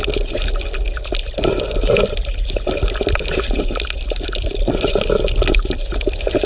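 Water bubbling and gurgling, with many small irregular pops over a steady low rumble.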